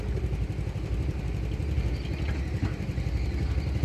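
An engine running steadily at low revs: a low, evenly pulsing rumble.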